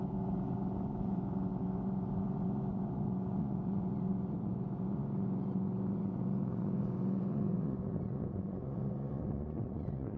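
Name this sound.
boat engine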